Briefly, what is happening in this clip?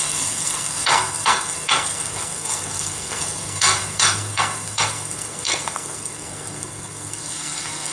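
Oil sizzling steadily in a frying pan as spoonfuls of potato-and-egg fritter batter shallow-fry.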